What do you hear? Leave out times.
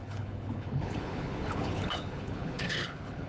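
Kitchen clatter.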